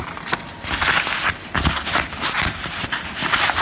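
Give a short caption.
Glossy paper leaflet rustling and crinkling as it is handled and its pages are opened and turned.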